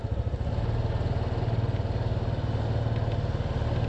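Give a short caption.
Motorbike engine running steadily under way, with road and wind noise.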